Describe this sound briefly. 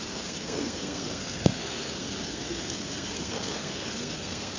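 Steady rain falling, an even hiss throughout.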